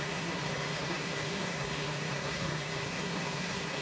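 A small engine running steadily with an even, unchanging hum.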